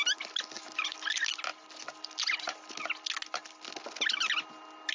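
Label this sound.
paper rustling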